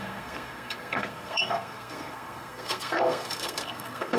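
Scattered knocks and clanks of a 5th-gen Toyota 4Runner's original metal skid plate as it is worked free of the frame and lowered by hand. There is a short metallic ping about one and a half seconds in, and a louder clatter near the end that begins to ring.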